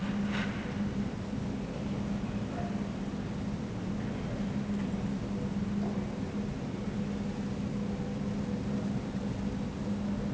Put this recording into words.
"Terrace at sunset last April day in the time of COVID19" Soundscape, Chapter LXI of Ascolto il tuo cuore, città. I listen to your heart, city, Thursday April 30th 2020. Fixed position on an internal terrace at San Salvario district Turin, fifty one after emergency disposition due to the epidemic of COVID19. Start at 8:25 p.m. end at 8:58 p.m. duration of recording 33'33'', sunset time at 8:37 p.m.